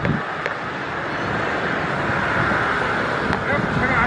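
City street ambience: a steady wash of traffic noise, with a few light clicks.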